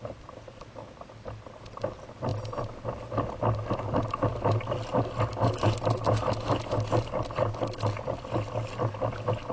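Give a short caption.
Fishing reel working under load with a chinook salmon on the line.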